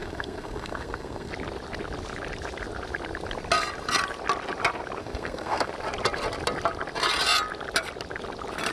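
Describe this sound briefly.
Thick crab-roast gravy boiling and bubbling in a large wok.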